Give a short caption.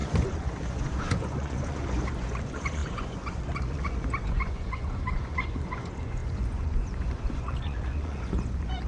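Waterbirds calling on the lake.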